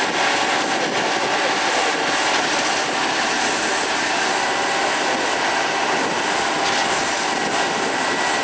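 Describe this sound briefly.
Steady mechanical drone of construction-site machinery, with a few faint steady tones in it.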